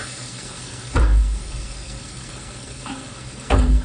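Tempoyak stir-fry sizzling in a stone-coated wok as a wooden spatula stirs it. Two heavy low thumps stand out, about a second in and again near the end.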